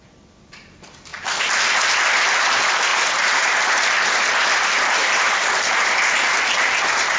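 Audience applauding: a few scattered claps about half a second in, then full, steady applause that dies away near the end.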